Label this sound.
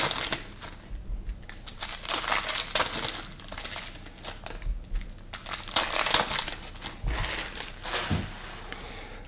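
foil wrapper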